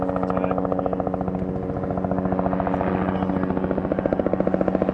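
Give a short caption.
Bell LongRanger turbine helicopter flying by: rapid rotor thudding over a steady whine from the turbine and tail rotor.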